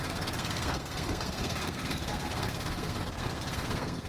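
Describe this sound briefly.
Motor of a wooden outrigger fishing boat running steadily under way, a loud, rapid, even beat.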